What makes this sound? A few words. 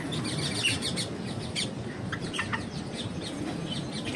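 parakeet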